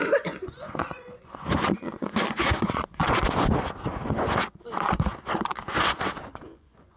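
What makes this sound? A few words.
cough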